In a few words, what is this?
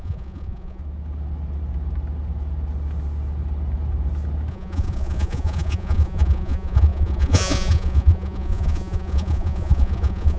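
car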